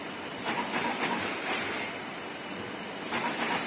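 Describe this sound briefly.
Corrugated-board carton machinery running.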